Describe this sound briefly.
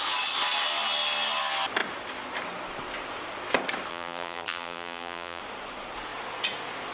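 Plaster and wooden framing being torn out around a vault-door frame.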